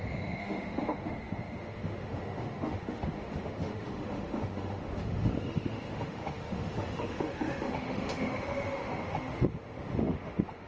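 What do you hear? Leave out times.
Leo Express Stadler FLIRT electric multiple unit rolling past along the platform, its wheels clacking over rail joints, with a thin high squeal coming and going.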